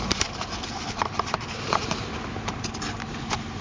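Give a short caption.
Handling noise from a handheld camcorder: a quick run of irregular rustles and clicks as the camera is turned round and rubs against the sleeve of a jacket.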